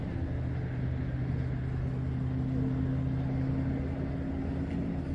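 A motor vehicle's engine running with a steady low hum that stops a little before the end, over a constant low road rumble.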